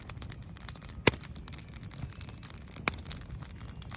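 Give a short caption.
Large wood campfire burning, crackling with irregular sharp pops over a steady low rush.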